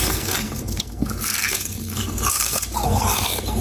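Lay's potato chips crackling as a gloved hand rummages in a pile of them, and crisp crunching of chips being bitten and chewed close to the microphone.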